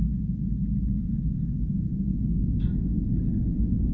contact microphones on a fence at the beach. grand drone:)
Kandanos Selinos, Greece